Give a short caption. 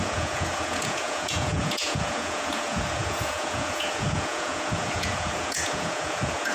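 Steady whirr of an electric fan with a faint constant hum. Over it come a handful of sharp clicks and taps.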